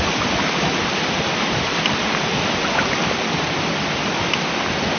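Steady rush of water around a sea kayak being paddled, with a few faint drips and small splashes from the paddle strokes.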